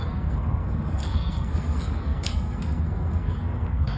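Steady low outdoor background rumble with a couple of faint clicks, about a second in and again about two and a half seconds in.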